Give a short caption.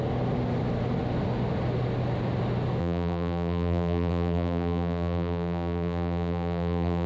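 Light propeller aircraft's engine and propeller in cruise, heard inside the cabin: a loud, steady drone with a constant low hum that never changes.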